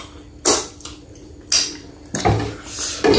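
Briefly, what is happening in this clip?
Close-up eating sounds of pounded yam and pepper soup eaten with the fingers.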